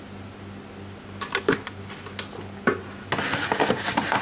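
Cardboard shipping case and boxed diecast model being handled: a few sharp knocks and clicks, then from about three seconds in a stretch of cardboard rustling and scraping.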